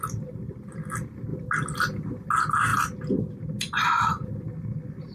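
Close-miked gulps and swallows of Coke from a glass, several in a row, with a louder breathy sound about three and a half seconds in.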